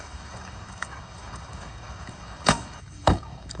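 A single bow shot: the bowstring cracks on release, and about half a second later the arrow strikes a foam target board with a louder, sharp thwack.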